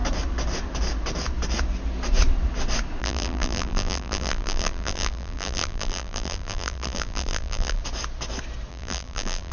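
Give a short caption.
Sanding stick rubbed in quick short strokes against a small plastic model-kit part to clean it up.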